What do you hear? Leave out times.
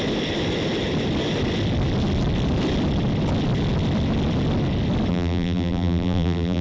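Loud rush of wind and road noise on the microphone of an action camera mounted on a moving vehicle.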